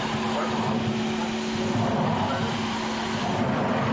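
Artificial geyser jetting water and spray, a loud steady rushing hiss, with a steady low hum underneath.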